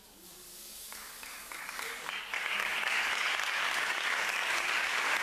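Audience applauding: a few scattered claps about a second in that swell into full, steady applause.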